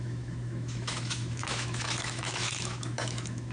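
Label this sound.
aluminum foil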